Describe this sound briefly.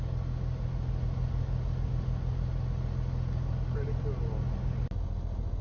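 Semi truck's diesel engine running steadily at idle, heard from inside the cab.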